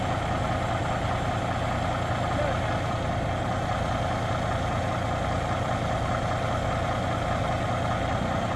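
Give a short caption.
Diesel engine of a Kenworth semi-tractor idling steadily.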